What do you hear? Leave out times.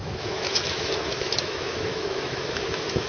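Wind buffeting the microphone: an uneven low rumble, over a steady low hum.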